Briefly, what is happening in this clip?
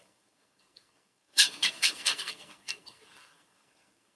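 Paintbrush rubbing and scrubbing, on canvas and on a paint palette.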